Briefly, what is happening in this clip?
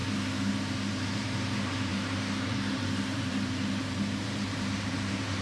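Motorized rug-cleaning machine running steadily: a motor hum under a loud, dense hiss.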